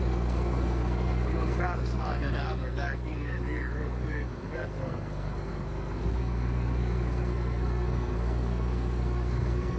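Heavy-equipment diesel engine idling steadily with a low hum that thins for about two seconds near the middle.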